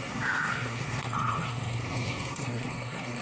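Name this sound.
bird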